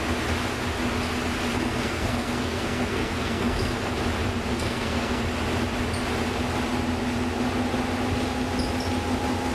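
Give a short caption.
Interior sound of a moving Optare Solo M950 bus: its Euro 4 Cummins ISBe diesel engine and Allison 2100 automatic gearbox running steadily under a constant hiss of tyres on a wet road.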